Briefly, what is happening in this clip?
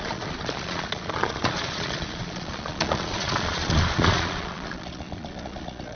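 Chainsaw idling throughout.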